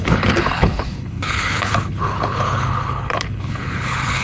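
Hard plastic creaking and rubbing as a plastic fish ruler is pulled out and handled on a plastic kayak: a few sharp clicks in the first second, then a drawn-out creak of about three seconds with one more click partway.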